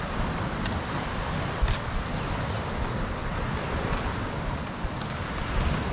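Wind buffeting the microphone in gusty low rumbles over a steady wash of surf from the shore, with a single short tap about one and a half seconds in.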